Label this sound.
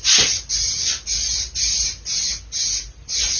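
spray can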